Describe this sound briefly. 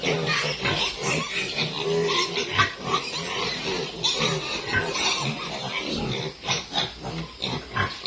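Piglets squealing loudly and shrilly while being restrained and injected with ivermectin dewormer, in repeated piercing cries.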